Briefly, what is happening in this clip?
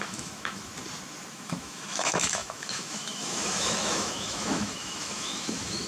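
Light plastic toys knocking and clattering as they are handled.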